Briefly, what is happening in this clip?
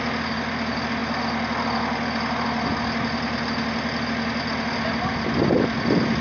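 Skid steer's diesel engine idling steadily while the loader lifts its load.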